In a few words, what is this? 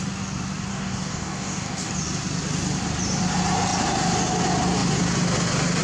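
vehicle engine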